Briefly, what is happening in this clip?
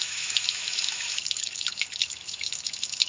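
Light spray from a hose nozzle rinsing salt out of an outboard engine's open powerhead.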